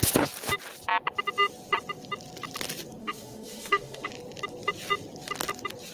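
Metal detector beeping in short, repeated pitched pulses as it is swept over a buried metal target, with a quick run of beeps about a second in. Scraping and rustling from hands working through dry grass.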